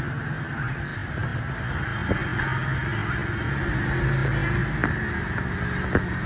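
A steady low rumble with a few separate sharp clicks or knocks.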